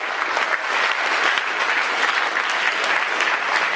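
Audience applauding: steady clapping from a crowd of many hands.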